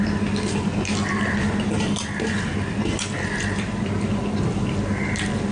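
Fingers mixing rice and curry on a stainless steel plate: wet squishing and scraping, with two sharp clinks against the steel about two and three seconds in, over a steady low hum.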